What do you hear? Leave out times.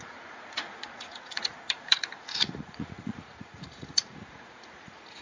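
Irregular metallic clicks and clinks of a socket wrench and extension working the spark plugs out of a V6 four-stroke outboard's cylinder head.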